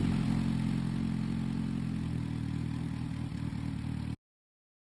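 A motorcycle engine running steadily, loud and low-pitched, cut off abruptly a little over four seconds in.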